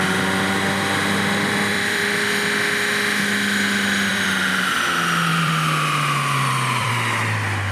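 A 2.3-litre turbocharged four-cylinder Ford Mustang EcoBoost engine with its stock intake, run on a chassis dyno. It holds high, steady revs for about five seconds, then the revs and a high whine fall away together over the last few seconds.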